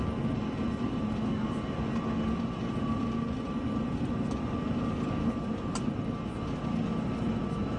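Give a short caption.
Cabin sound of a Bombardier CRJ-200 taxiing: the steady whine of its two rear-mounted General Electric CF34 turbofans at low power, over the rumble of the wheels on concrete.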